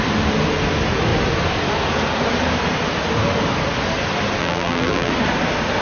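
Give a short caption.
Steady rushing noise of running water around a theme-park ride boat, with faint voices underneath.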